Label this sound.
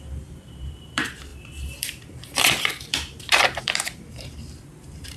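sticker sheet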